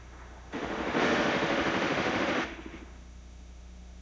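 An M2 carbine firing a single full-automatic burst of about two seconds, the rapid shots of .30 Carbine rounds running together at roughly 750 rounds a minute. The burst starts under a second in and cuts off sharply.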